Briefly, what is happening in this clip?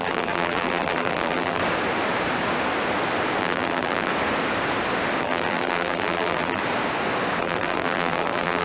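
Glacial meltwater river rushing steadily, an even unbroken noise of fast-flowing water.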